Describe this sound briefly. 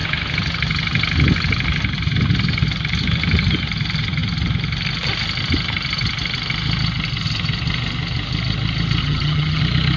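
Engine of a homemade tractor-based sugarcane sprayer running steadily as the machine drives across the field.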